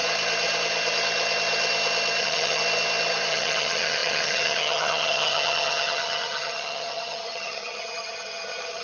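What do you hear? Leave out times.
Small oil suction pump's motor running steadily, with a steady whine.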